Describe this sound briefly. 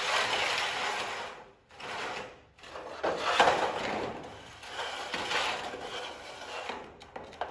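Metal rain gutter sections scraping against each other in long swells as one is slid into the other.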